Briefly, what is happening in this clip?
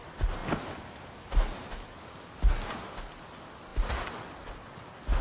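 Crickets chirping in a steady, rapid pulse.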